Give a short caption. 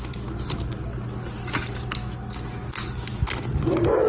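Football trading card hanger pack being opened and its cards handled.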